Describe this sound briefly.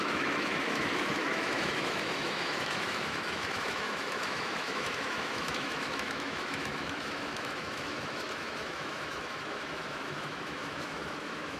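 Lionel O gauge model trains running on the track.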